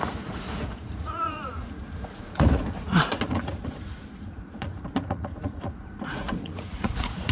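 A few sharp knocks and clunks, the loudest about two and a half seconds in and another near the end, with a short wavering squeak about one and a half seconds in.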